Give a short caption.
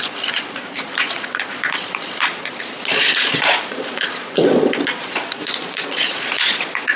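Origami paper crinkling and rustling as it is folded and creased by hand: irregular runs of short, crisp crackles with quieter gaps between.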